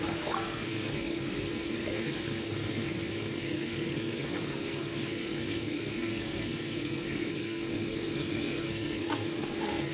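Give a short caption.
Water running steadily in a bathtub with a steady hum, and a few sharp clicks and splashes from an Asian small-clawed otter playing with rubber toys in the water.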